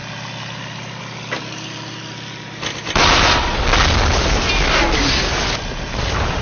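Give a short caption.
A steady low droning hum.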